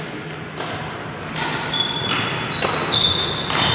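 Badminton rally: rackets strike the shuttlecock every second or so, and from about two seconds in, shoes squeak on the sports-hall floor.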